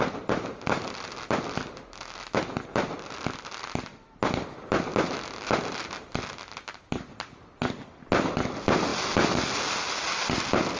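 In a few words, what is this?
fireworks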